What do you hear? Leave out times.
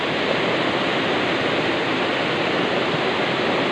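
Flood-swollen river water pouring over a concrete weir and churning into whitewater: a loud, steady rush.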